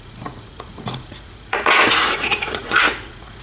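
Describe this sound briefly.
Light clicks and scrapes of metal lock-picking tools working inside a euro-profile pin-tumbler cylinder.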